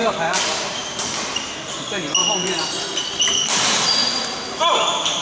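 Badminton rally: rackets striking a shuttlecock about five times, the loudest hit about four and a half seconds in, with short high squeaks of court shoes on the floor between the hits.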